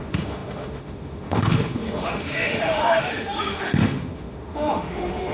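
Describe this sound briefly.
A football being kicked on an artificial-turf pitch.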